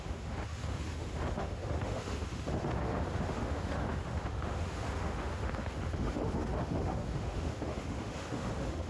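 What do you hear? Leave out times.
Wind buffeting the microphone and water rushing and splashing past the hull of a motorboat running at speed, over a low, steady engine drone.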